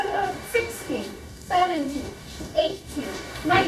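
A woman's voice counting aloud, one drawn-out number roughly every second.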